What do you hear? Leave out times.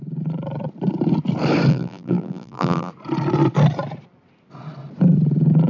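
Lion roaring in two long, rough, pulsing bouts with a short break between them.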